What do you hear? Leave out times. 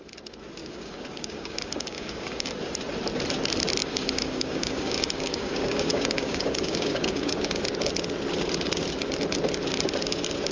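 Vehicle driving on a rough dirt road: engine running steadily under dense rattling and crackling from the rough surface.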